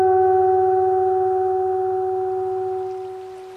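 A single ringing tone with several overtones, dying away steadily and nearly gone by about two and a half seconds in, part of an acousmatic electroacoustic piece.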